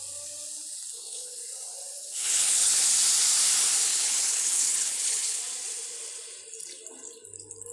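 Water poured from a glass into a hot kadhai of fried soya chunks and masala. After a quieter start, the pour comes in with a loud rush about two seconds in, runs for several seconds and fades out near the end.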